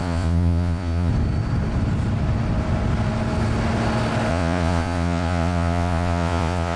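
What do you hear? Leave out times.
Narrow-gauge diesel cane-train locomotive running under load with a steady engine note, growing louder as it approaches and passes.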